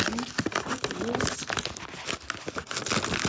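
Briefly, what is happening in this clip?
A padded kraft-paper mailer being torn open and its bubble-wrap lining crinkling as a hand reaches inside. It makes a run of irregular rips and crackles.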